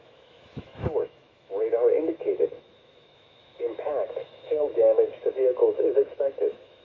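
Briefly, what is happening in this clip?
NOAA Weather Radio's automated voice reading out a severe thunderstorm warning through the small speaker of a Midland weather alert radio, with a narrow, tinny sound.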